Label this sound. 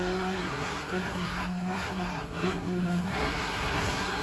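car engine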